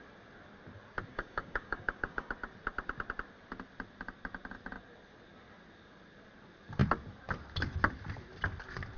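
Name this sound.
table tennis ball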